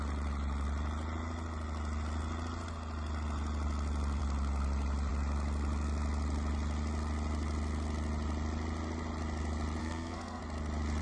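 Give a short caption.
Caterpillar D6 crawler dozer's diesel engine pulling a train of loaded freight sleighs through snow, its note wavering slightly under the load.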